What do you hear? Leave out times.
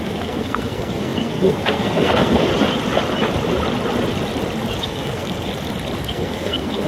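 A small river running: a steady rush of flowing water.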